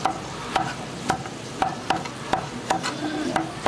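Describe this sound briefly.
A large kitchen knife chopping boiled pork offal and sundae on a thick wooden cutting board.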